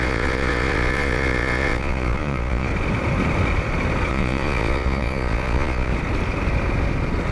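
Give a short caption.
Honda CRF250L's single-cylinder four-stroke engine pulling away.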